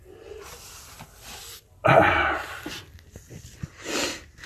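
A man's sudden short vocal outburst about two seconds in, of the kind made by a sneeze, over faint handling noise. A short breathy hiss follows near the end.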